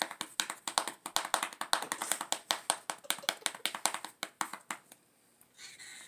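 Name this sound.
riding crop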